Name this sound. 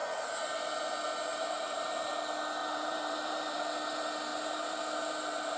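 heat gun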